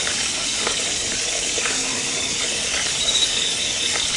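Steady night chorus of insects and frogs, a continuous high trill with a fast-pulsing note, with a few faint ticks and rustles of footsteps in the grass.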